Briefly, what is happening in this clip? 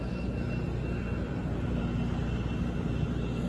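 Steady jet aircraft noise on an airport apron.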